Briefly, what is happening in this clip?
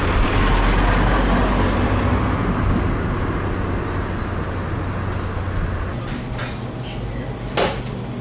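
Steady city street traffic noise.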